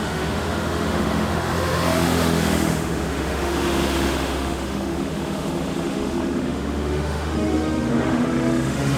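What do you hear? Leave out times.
Sport motorcycle engines passing one after another through a corner, revving up and down so the pitch rises and falls.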